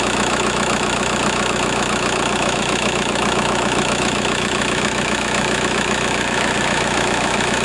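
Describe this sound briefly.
VW Golf Mk4 TDI diesel engine idling steadily, its auxiliary belt running over a newly fitted belt tensioner.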